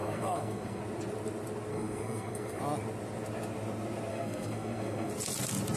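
Twin-shaft metal shredder running with a steady motor and gearbox hum. Near the end, loud sharp cracking and crunching as its toothed cutters bite into an aluminium strip.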